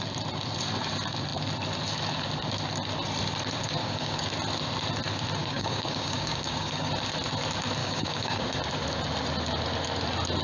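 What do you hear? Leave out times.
Rice-pilaf patties shallow-frying in hot oil in a nonstick frying pan.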